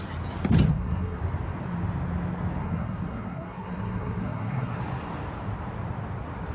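Handling noise from a phone camera being lowered under a car: a few clicks and one loud knock about half a second in, then a low, steady rumble.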